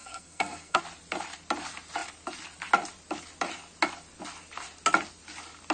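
Wooden spatula stirring and scraping whole spices around a nonstick kadai, about three strokes a second, over the faint sizzle of spices frying in butter and oil on a low flame.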